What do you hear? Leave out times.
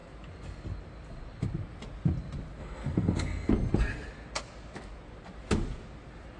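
Irregular knocks, clunks and heavy thuds of hands-on work on the camper, about eight in all, over a low steady rumble.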